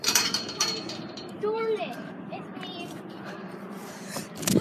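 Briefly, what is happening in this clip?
Scattered faint children's calls and shouts with rubbing and knocking from a handheld camera being moved around.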